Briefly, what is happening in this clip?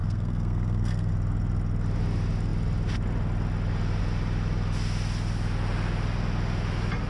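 Oxy-fuel cutting torch hissing as it cuts a bevel into a steel plate.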